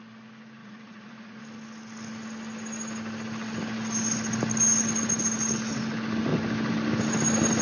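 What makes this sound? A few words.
machine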